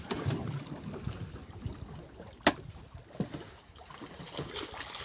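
Wind buffeting the microphone on a small fishing boat, an uneven low rumble with no engine running, and one sharp knock about two and a half seconds in.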